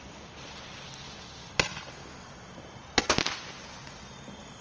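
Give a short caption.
Roman candles firing: sharp pops at irregular intervals.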